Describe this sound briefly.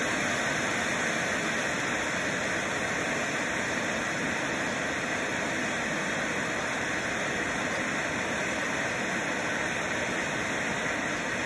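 Black Cat Titanium Fountain firework jetting sparks with a steady rushing hiss.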